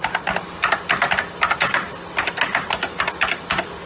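Typing on the Sanyo MBC-555 computer's keyboard: sharp key clicks, several a second, in short uneven runs with brief pauses.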